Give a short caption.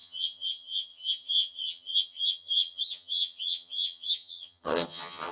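A run of different animal and bird calls, one clip after another. First come four short separate calls.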